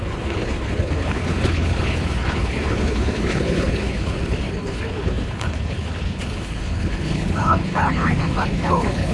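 Busy roadside market ambience: a steady low rumble of traffic and engines, with people talking in the background, voices coming through more clearly near the end.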